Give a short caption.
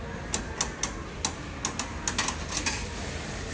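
Coin mechanism of a ball vending machine turned by hand.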